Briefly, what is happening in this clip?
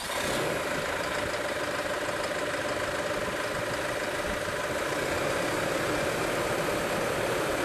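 New Holland tractor's diesel engine running steadily while the tractor stands still.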